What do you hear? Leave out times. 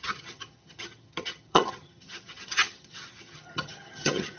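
A metal ladle scraping and clinking against the bottom of an aluminium pot, stirring a dry spice mixture being toasted in the nearly empty pot.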